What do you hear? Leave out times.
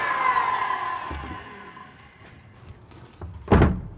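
Circular saw cutting slots across PVC pipe, its motor running at a steady whine with a surge each time the blade bites into a pipe.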